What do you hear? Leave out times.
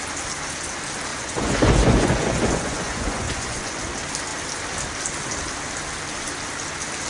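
Steady rain falling and pattering.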